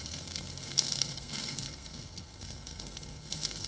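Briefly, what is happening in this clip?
Soldering flux sizzling and crackling under a hot soldering iron as solder wire is melted onto the piece. A few scattered light ticks come first.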